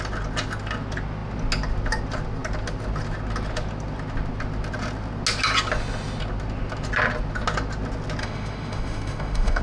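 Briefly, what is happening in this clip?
Scattered light clicks and taps of small plastic vacuum-cleaner parts and wires being handled and fitted, with a few sharper knocks, over a steady low hum.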